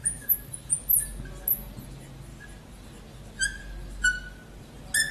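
Marker pen squeaking on a glass lightboard as it writes. It gives a series of short, high squeaks and chirps in clusters, with brief pauses between words.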